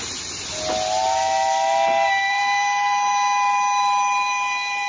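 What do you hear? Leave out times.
Pacific-type steam locomotives 824 and 850 pulling slowly past.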